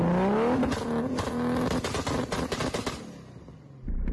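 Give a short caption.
Toyota Supra Mk4's turbocharged 2JZ inline-six exhaust.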